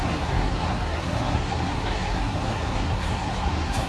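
Steady road noise of a car driving on a freeway, heard from inside the cabin: an even, mostly low rumble of engine and tyres.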